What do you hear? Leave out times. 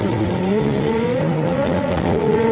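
McLaren 720S twin-turbo V8 pulling hard through repeated accelerations, its note climbing and dropping back at each upshift.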